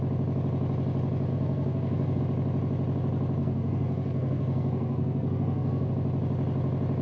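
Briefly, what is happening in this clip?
The 1971 Pontiac Bonneville's 455 V8 (two-barrel carburettor, points ignition) idles steadily through its single exhaust with a glasspack muffler, still warming up after a cold start without a choke. The idle is even throughout, with no change in speed.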